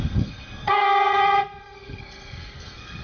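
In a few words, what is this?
train horn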